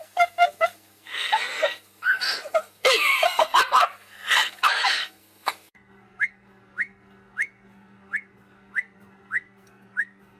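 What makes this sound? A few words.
parrot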